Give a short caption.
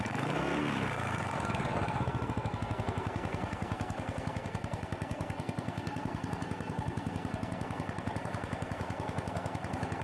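Yamaha SR400's air-cooled single-cylinder four-stroke engine idling through its exhaust with an even pulse.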